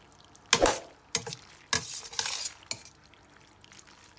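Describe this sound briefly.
Metal utensil stirring cooked shell pasta in a metal pot, knocking and scraping against the pot.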